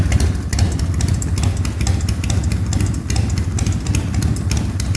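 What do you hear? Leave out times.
Harley-Davidson Softail V-twin being started: a brief burst of cranking, a short pause.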